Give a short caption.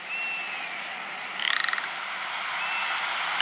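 Ptarmigan giving dry, croaking rattle calls.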